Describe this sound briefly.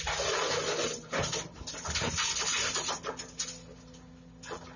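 Sandy soil and stones dumped from an excavator bucket into a steel dump truck bed.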